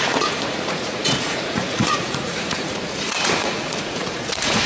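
Badminton rally: sharp racket strikes on the shuttlecock every second or so, with players' footfalls on the court, over a steady low hum of arena crowd noise.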